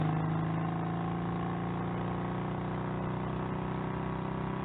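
Steady low droning hum made of several held tones over a faint flickering rumble, starting abruptly and holding even.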